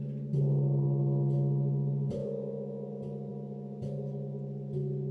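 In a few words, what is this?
gong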